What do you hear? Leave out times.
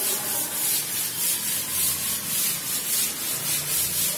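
Chalkboard duster scrubbed back and forth over a chalkboard to erase chalk writing, a rapid run of even rubbing strokes.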